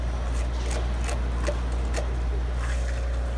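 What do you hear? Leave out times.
Concrete truck's engine running steadily, with scattered short scrapes and taps from hand tools working the wet concrete of a footing pad.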